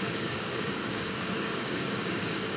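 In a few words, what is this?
hum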